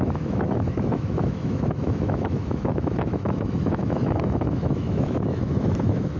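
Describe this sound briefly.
Wind rushing in through the open window of a moving bus and buffeting the microphone, over the bus's steady road and engine noise.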